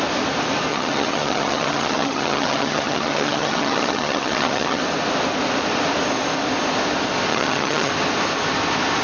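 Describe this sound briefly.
DMG CTX 510 Eco CNC turning center running in its enclosure: a steady hum from the spinning spindle and chuck over a rush of coolant spray. Faint thin whines come and go over it.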